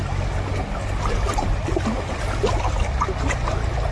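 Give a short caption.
River water lapping and trickling among the rocks at the bank, with scattered small ticks and splashes, over a steady low rumble.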